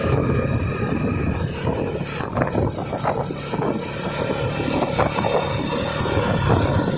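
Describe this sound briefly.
Motorcycle engine running steadily at road speed, heard from the pillion seat, with wind and road noise over it.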